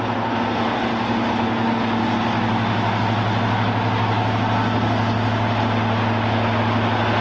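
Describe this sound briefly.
Class 55 Deltic diesel locomotive's twin Napier Deltic two-stroke engines running as it draws slowly into the platform. A steady drone that grows gradually louder as the locomotive comes closer.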